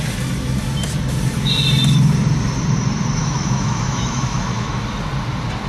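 Road and engine noise inside a moving car's cabin: a steady low rumble that swells briefly about two seconds in.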